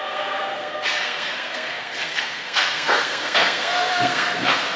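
Hockey skate blades carving and scraping on rink ice during play, a run of hissing scrapes, with a few sharp knocks from about three seconds in.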